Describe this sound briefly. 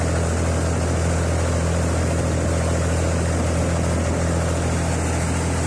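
Massey Ferguson 135 tractor engine running steadily as the tractor drives along at an even speed, its low drone holding one pitch throughout.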